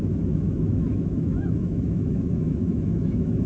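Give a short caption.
Steady low rumble of a jet airliner's engines and rushing air, heard inside the passenger cabin as the plane climbs out after takeoff.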